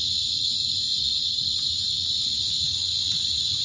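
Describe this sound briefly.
Steady, high-pitched chorus of crickets and cicadas.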